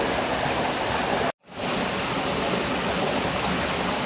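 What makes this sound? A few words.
stream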